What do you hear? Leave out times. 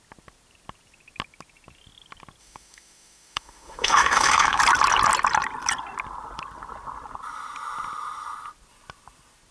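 Scuba diver breathing underwater through a regulator.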